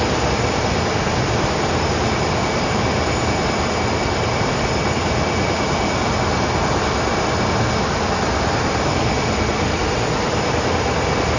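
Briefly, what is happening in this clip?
Diaper production line machinery running: a loud, steady mechanical din with a few thin, steady whines on top.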